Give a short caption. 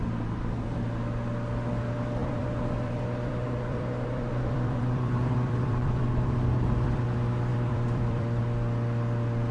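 Toyota 86's flat-four boxer engine running under load while driving, its pitch drifting slowly as the revs change.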